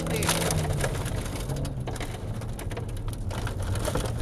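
Volvo rally car's engine running hard at speed, heard from inside the cabin, under a constant rattle of gravel stones hitting the underbody and wheel arches.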